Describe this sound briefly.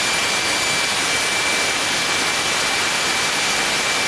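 Homemade turbojet engine running steadily at speed: a loud, even rush of jet exhaust with a steady high whine over it that holds its pitch throughout.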